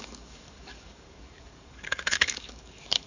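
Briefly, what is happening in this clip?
Snap-off utility knife blade cutting and shaving hard bar soap: a series of crisp, crackling cuts and scrapes as curls and flakes break off, some sharp and loud, with short pauses between strokes.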